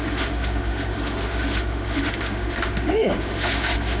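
Sublimation paper and heat tape being peeled off a freshly pressed polyester sock: soft paper rustling, with a couple of crisp crackles near the end, over a steady low hum.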